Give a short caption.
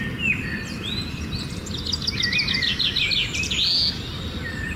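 Songbirds chirping and singing in quick trills, one phrase after another, over faint background noise.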